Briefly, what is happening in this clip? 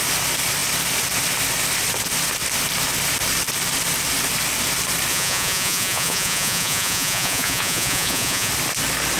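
Shredded potato frying in a nonstick pan: a steady sizzle, with a few light taps and clicks scattered through it.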